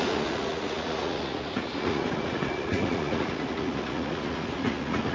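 Passenger train hauled by an Austrian Federal Railways electric locomotive pulling into a station, running steadily with irregular clicks of steel wheels over rail joints and points.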